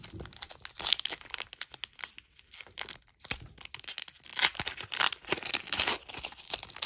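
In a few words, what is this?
foil wrapper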